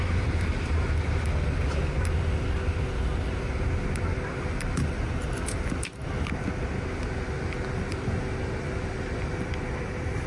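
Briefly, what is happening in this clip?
Inside a city bus.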